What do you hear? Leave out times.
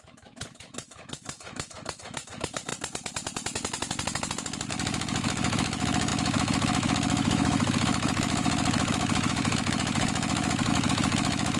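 Single-cylinder Petter-type diesel engine starting.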